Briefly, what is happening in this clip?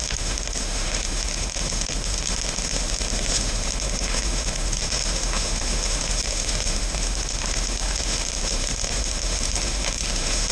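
Small campfire of dead pine and hazel twigs over birch bark crackling as it catches.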